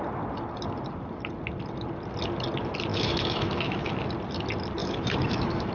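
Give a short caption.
Bicycle ride on a paved path.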